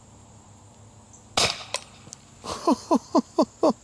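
A single sharp shot from the Microburst, a 3D-printed CO2-powered Nerf shotgun pistol, about one and a half seconds in, followed by a couple of faint ticks. Near the end comes a quick run of short sounds, each falling in pitch.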